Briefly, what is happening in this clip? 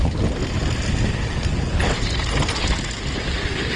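Wind rushing over a mountain bike's helmet- or chest-mounted camera microphone on a fast downhill run, with the tyres rolling over loose dirt and gravel. A few sharp knocks come from the bike jolting over bumps.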